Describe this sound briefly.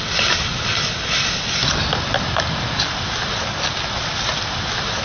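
Wind buffeting the microphone: a steady low rumble under a faint hiss, with a few light clicks.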